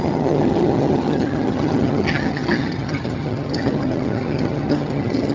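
A steady low rumble with a few light clicks a little before the middle, easing slightly after that.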